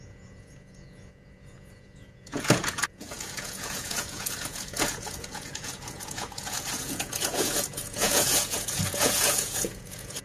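Thin low-density polyethylene bag crinkling and rustling as it is handled and pulled off a projector. It starts sharply about two and a half seconds in and stops abruptly near the end.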